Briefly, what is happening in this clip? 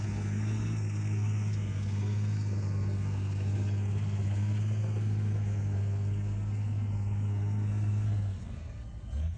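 Bulldozer diesel engine running steadily under work.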